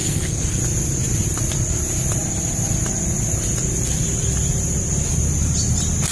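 Insects chirring in a steady, high, even drone over a low rumble, with one short knock near the end.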